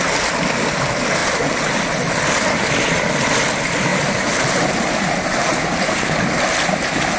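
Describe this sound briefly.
Steady rush of water with a fine, continuous patter, as of rain and flowing floodwater.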